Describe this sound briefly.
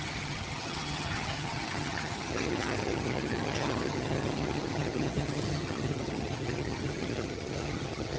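Tropical-storm wind gusting, a steady rush with irregular rumbling gusts buffeting the microphone.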